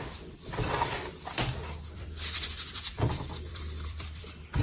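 Gloved hands squeezing and mixing a damp, crumbly bath bomb powder in a glass bowl: soft rustling and crunching, with a few faint knocks.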